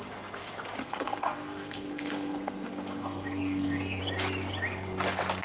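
Footsteps crunching and clattering over broken tiles and debris, with a sharp crack about a second in and a quick run of crunches near the end. A bird chirps a few times in the middle, over a low steady hum.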